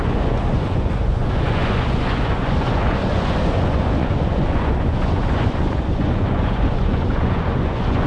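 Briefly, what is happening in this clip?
Wind buffeting the GoPro HERO11's microphone at skiing speed, a steady rumble.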